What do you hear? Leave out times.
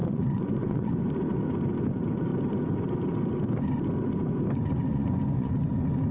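Yamaha Bolt's air-cooled V-twin engine running steadily as the motorcycle cruises along a paved road.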